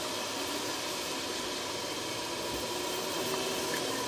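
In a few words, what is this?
room noise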